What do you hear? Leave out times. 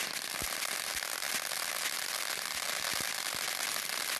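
Ground fountain firework spraying sparks: a hiss with scattered crackling pops.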